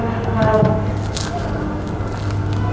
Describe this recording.
Vuvuzelas, shouts, screams and fireworks after Holland-Uruguay